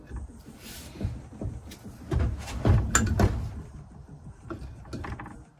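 Adjustable spanner working a tight, rusted fitting on a Lister Style 2 vaporiser: metal clicks, scrapes and knocks, busiest around two and a half seconds in with one sharp click.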